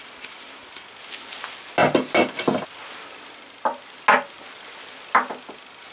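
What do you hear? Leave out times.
Metal parts of a hand drill, its frame and gears, clinking and knocking against each other and a wooden workbench as they are handled and set down.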